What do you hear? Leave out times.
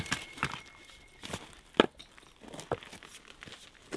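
Hatchet splitting kindling on a wooden chopping block.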